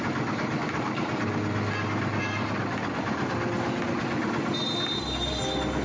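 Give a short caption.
Motor-driven sugarcane juice roller press running steadily with no cane being fed, its flywheel and steel rollers turning, over street traffic noise.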